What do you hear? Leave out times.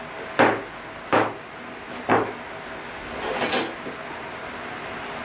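Hardwood cutting-board strips being flipped and set down one after another on a wooden worktop.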